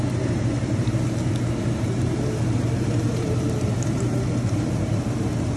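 Oil sizzling steadily around plantain slices frying in a cast-iron skillet, with scattered small pops and a steady low hum underneath.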